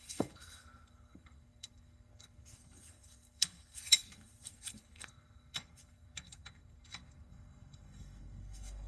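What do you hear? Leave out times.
Scattered small clicks and clinks of hand tools being handled, with a few sharper knocks, over a faint steady hum.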